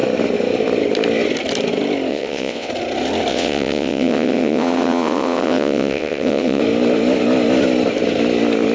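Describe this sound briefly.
Dirt bike engine working a rough trail, its revs rising and falling over and over.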